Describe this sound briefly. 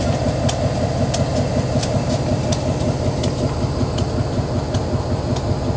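Diesel locomotives rolling slowly past at close range, their engines running with a steady low rumble, with scattered sharp clicks throughout.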